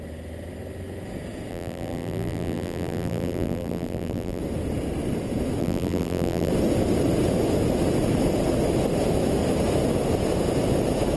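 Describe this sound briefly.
Car driving up a winding mountain road: a loud, steady low rumble of engine and road noise.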